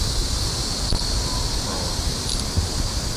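Outdoor insect chorus: a steady high-pitched trilling, with a few short, louder chirps about a second and a half apart, over a low rumble of outdoor background.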